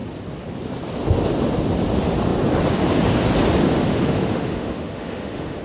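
Ocean surf: a wave washing in, its noise building over a couple of seconds and then fading away, with a short low thump about a second in.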